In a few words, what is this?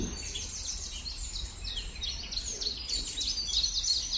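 songbird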